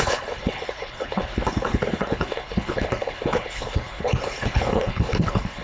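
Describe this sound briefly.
Computer keyboard typing: irregular runs of key clicks with short pauses between them.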